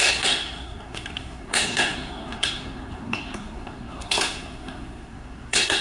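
Click-type torque wrench clicking sharply, several times and mostly in quick pairs, as the brake-rotor bolts reach their 31 foot-pound setting.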